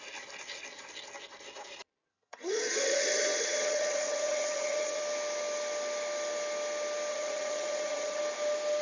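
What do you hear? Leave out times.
A small bristle brush scrubbing the radio cabinet in quick scratchy strokes.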